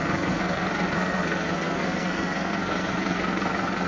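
Farm tractor's diesel engine running steadily at low revs, a constant hum with no change in pitch.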